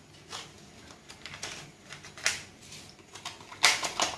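Crinkling and rustling of a small flan-powder sachet as it is handled and emptied over a bowl: a few faint scattered clicks, then a quick run of crackly rustles near the end.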